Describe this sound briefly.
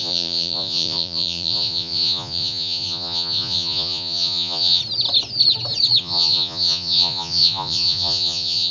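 Aseel chicks peeping steadily, many rapid high peeps overlapping, with a hen clucking now and then beneath them.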